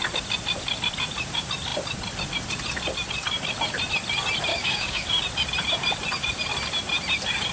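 Birds chirping in a dense, rapid chatter of short high calls that runs on without a break, with a few lower calls and clicks mixed in.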